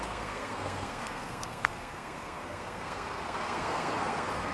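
Background hum of street traffic heard through an open workshop door, steady and low, swelling slightly about three and a half to four and a half seconds in. A couple of sharp clicks at the very start.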